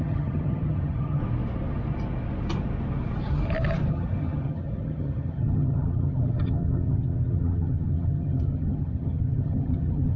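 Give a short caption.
Low rumble inside the cabin of a Tohoku Shinkansen Yamabiko bullet train pulling out of the station and gathering speed.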